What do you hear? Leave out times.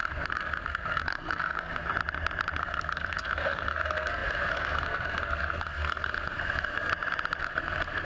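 IMCA Modified dirt-track race car's V8 engine running hard at racing speed, heard from inside the cockpit as a loud, steady drone. Many short sharp ticks and knocks sound over it throughout.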